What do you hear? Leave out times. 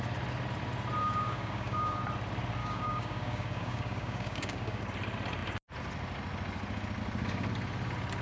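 A vehicle engine running steadily.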